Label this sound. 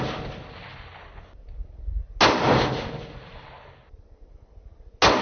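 rifle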